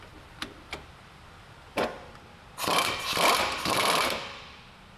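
A powered wrench runs in about two short bursts, about one and a half seconds in all, on the pinion nut of a Salisbury differential, snugging it down just enough to take up the free play in the pinion bearings. A few light clicks and one sharp metallic click come before it.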